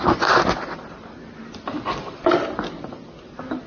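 A few light knocks and clicks of hard plastic being handled inside the opened coffee machine's casing. There are several in the first second, a sharper click about two and a half seconds in, and another near the end.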